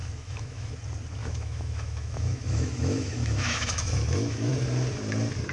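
Car engine running hard with a deep rumble, its revs rising and falling from about two and a half seconds in as the car drifts in circles on asphalt. A brief burst of hiss comes about three and a half seconds in.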